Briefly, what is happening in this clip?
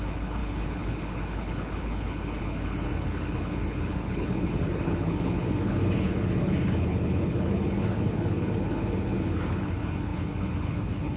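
Steady low engine and machinery drone on a ferry's enclosed car deck.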